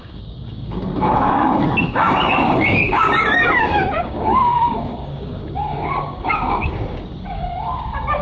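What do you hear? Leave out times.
Dogs yelping and whining in several excited bursts, high cries sliding down in pitch, with quieter stretches between.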